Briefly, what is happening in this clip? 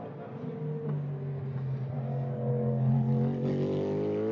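Cadillac V-Series.R prototype racer's naturally aspirated V8 at racing speed on the track.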